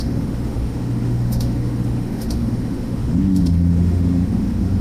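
A few faint computer mouse clicks, spaced about a second apart, over a low steady room hum.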